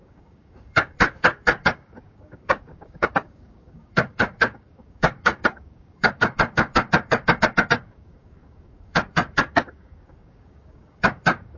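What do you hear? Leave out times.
Chisel being struck by a mallet, chopping the waste out of the slot for a bridle joint in a small wooden block.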